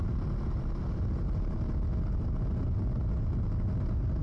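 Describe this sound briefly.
2024 Husqvarna Svartpilen 401's single-cylinder engine running at a steady cruise, under heavy wind and road noise on the microphone.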